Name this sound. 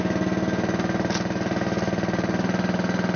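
lawnmower engine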